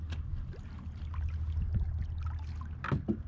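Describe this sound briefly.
Hooked blackfish (tautog) splashing at the surface beside a boat as it is drawn in on a jig, with small splashes and clicks over a steady low hum.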